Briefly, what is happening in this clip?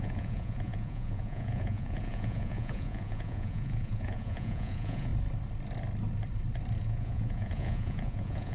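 Outboard motor running steadily, a constant low hum, with wind and water rushing past an inflatable boat underway.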